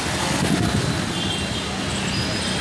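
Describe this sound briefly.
Wind buffeting the phone's microphone in low rumbling gusts over a steady background of town traffic.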